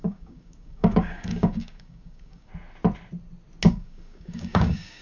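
Irregular handling clicks and knocks as a zip tie is fitted and pulled around the motor wires on a carbon-fibre quadcopter arm. One sharp click about four seconds in is the loudest.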